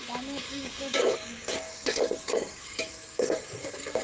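Long steel spatula scraping and clinking against a stainless steel pot as sliced onions are stirred in hot oil, over a steady sizzle. The clinks come irregularly, about two or three a second.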